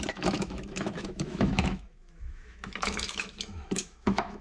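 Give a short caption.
Irregular clatter of hand tools being handled: metal pliers clinking and knocking against each other and the floor, with a plastic bucket being shifted and lifted.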